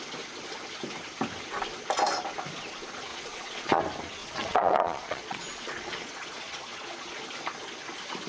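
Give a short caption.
Running water flowing steadily.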